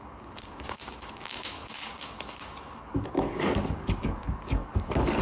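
Slime being stretched and squished by hand, giving sharp sticky pops and clicks, then from about halfway louder, denser crackling squelches with low knocks.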